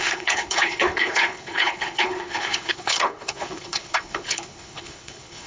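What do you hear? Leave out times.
Irregular light clicks and ticks as a new oxygen sensor is turned by hand into its threaded port in the exhaust.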